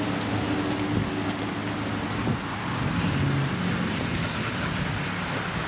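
Steady low vehicle hum, with faint rustling and light clicks as puppies scuffle on the grass.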